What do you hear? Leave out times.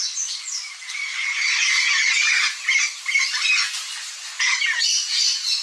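Yellow-faced parrots squawking and chattering: a near-continuous run of harsh calls and short sharp notes, rising and falling in loudness.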